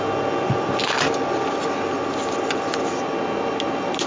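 A short cluster of small plastic clicks about a second in, with one faint click near the end, as plastic model kit parts are handled and fitted, over quiet room tone.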